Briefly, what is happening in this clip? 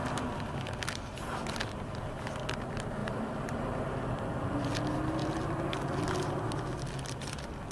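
Thin plastic bag crinkling and crackling now and then as it is handled and opened, over a steady low rumble.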